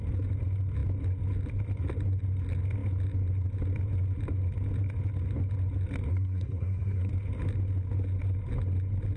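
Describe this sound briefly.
Steady low rumble of wind and road vibration picked up by a bicycle's seat-post-mounted GoPro Hero 2 while riding quickly, with no distinct events.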